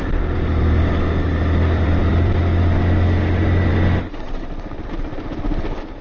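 Honda CG 160 Titan's single-cylinder four-stroke engine running steadily under way on a dirt road, until the throttle is shut about three and a half seconds in and the engine note drops away. After that, mainly tyre and wind noise with small knocks as the bike rolls over loose gravel.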